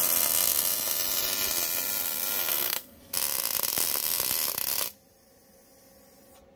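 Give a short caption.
Wire-feed welder arc crackling as steel angle iron is welded to a camper's frame.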